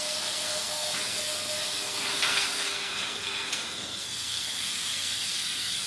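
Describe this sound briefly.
Punched-slat rolling shutter running down with a steady mechanical hum and hiss.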